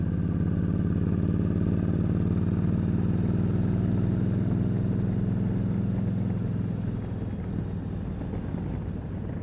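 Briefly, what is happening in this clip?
Motorcycle engine running at road speed, heard from a camera on the rider's helmet.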